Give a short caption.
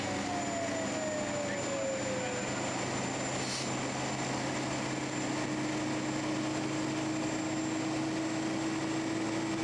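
Fire engine running with a loud, steady engine and road noise.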